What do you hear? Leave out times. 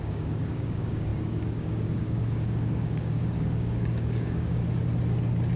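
Steady low drone of a distant motor, slowly growing louder.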